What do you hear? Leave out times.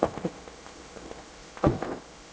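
A series of irregular knocks and thumps.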